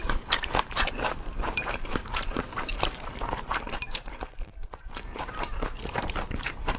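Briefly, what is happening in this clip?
Close-miked eating: a woman slurping wide mianpi noodles and chewing them with crunchy cucumber and carrot shreds, with many small wet mouth clicks.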